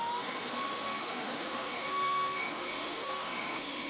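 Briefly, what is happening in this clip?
Hompany cordless stick vacuum's motor running with a steady whine and rush of air as its floor head is pushed over carpet.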